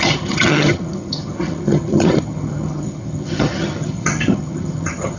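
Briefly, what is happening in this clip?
Scattered clicks and rustles of hands handling wires and small parts while connecting a power wire, with a faint steady hum underneath.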